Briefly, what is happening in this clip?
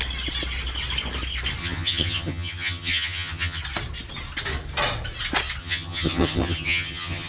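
A mixed flock of small aviary finches fluttering their wings and chirping: many quick wing flutters with short, high calls scattered throughout.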